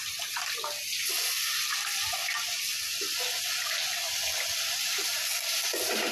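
Rice and lentils sizzling in hot oil with a steady hiss, as chunks of pumpkin and yardlong bean are dropped in by hand with small clicks. The hiss swells about a second in and again near the end.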